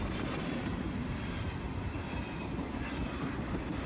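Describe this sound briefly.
Freight train cars rolling past: a steady rumble with the repeated clickety-clack of wheels over the rail joints.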